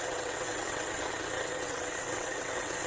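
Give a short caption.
Borewell drilling rig running, a loud steady engine and machine din that holds even throughout.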